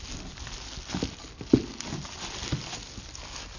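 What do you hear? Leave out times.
Plastic wrapping crinkling and cardboard box inserts rustling as a Tesla wall charger and its cable are handled in their packaging, with scattered knocks of the unit against the box.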